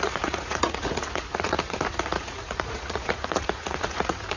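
Rain pattering on a camping tarp overhead: many irregular drop ticks over a faint steady hiss of rain.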